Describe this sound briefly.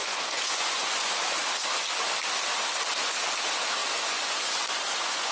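Light rain falling: a steady, even hiss with many small, separate drop ticks scattered through it.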